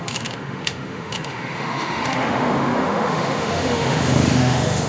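Honda Supra 125 single-cylinder engine idling, with a few light metallic clicks in the first second and a half as a wrench locks the clutch adjuster nut. The engine grows louder toward the end. The clutch is being adjusted to cure a knocking when shifting into gear.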